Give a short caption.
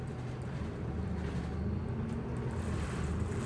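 Orion VII EPA10 diesel transit bus driving, heard from inside the passenger cabin: a steady engine hum with road noise, its pitch rising and falling several times as the bus speeds up and slows.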